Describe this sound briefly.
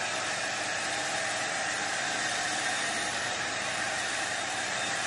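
Portable carpet extractor's vacuum motor running steadily, drawing air and cleaning solution up through the floor wand as it passes over the carpet: an even, unbroken whoosh.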